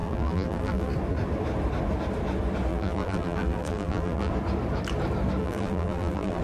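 Rottweilers panting steadily, with scattered small clicks.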